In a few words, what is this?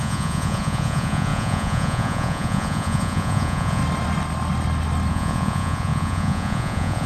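helicopter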